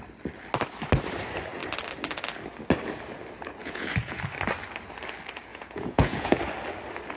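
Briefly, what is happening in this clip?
Consumer aerial fireworks going off: many sharp bangs at irregular intervals over continuous crackling, as shells rise and burst overhead and across the neighbourhood.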